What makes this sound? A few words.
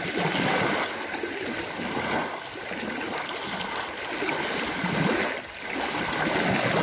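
lake waves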